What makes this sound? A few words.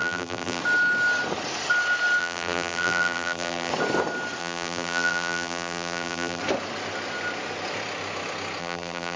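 backhoe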